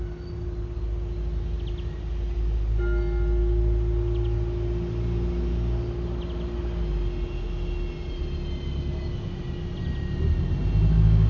Abkhazia, Novii Afon - The bells near the house
We traveled go for a vacation Abkhazia. They took a part of a cozy home. Next to us was a monastery. His sounds are always please us.
Recored with a Zoom H2.
Гудаутский район - Гәдоуҭа араион, 14 May 2014